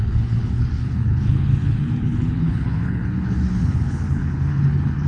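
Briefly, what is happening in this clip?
Steady low rumble with a motor's hum drifting a little in pitch, typical of a running motor vehicle.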